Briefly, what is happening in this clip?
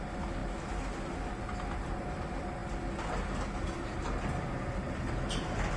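Sugar cane carrier, a slat-and-chain conveyor, running empty on trial, its chains and steel slats making a steady clattering rumble with a few sharper knocks.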